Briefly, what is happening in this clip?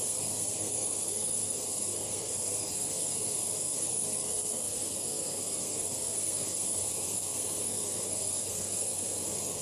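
JetCat PHT2 model-helicopter turbine running at a steady speed on the ground: a high, steady whine over steady rushing noise, with a low hum underneath.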